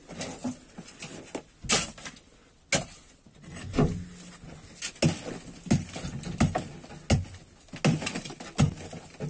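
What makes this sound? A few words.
digging tool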